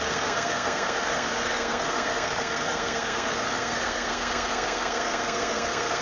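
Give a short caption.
Mercedes M112 3.2-litre V6 idling steadily. The idle speed holds unchanged while contact cleaner is sprayed over the vacuum lines, showing no vacuum leak.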